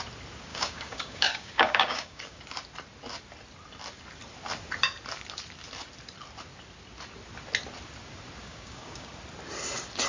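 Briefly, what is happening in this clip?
Close-miked chewing and crunching of a mouthful of yeolmu (young radish) kimchi bibimbap, an irregular run of wet crunches and smacks.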